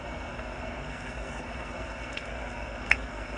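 Steady low background hum of a small room, with a thin constant tone, and a single faint click about three seconds in.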